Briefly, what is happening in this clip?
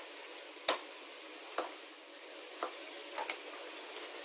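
Raw chicken being mixed by hand into a curd and spice marinade in a bowl: soft squelching with a few sharp clicks of fingers against the bowl.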